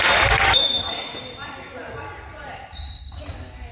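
Gymnasium noise during a volleyball match: voices and sharp knocks, echoing in the hall. It is loud for the first second, then drops off suddenly, leaving faint voices.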